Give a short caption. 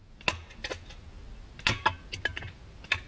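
Slingshot shots at double speed: about eight sharp clacks at uneven intervals as 3/8 ammo strikes the cans, board and catch box, some hits leaving a brief metallic ring.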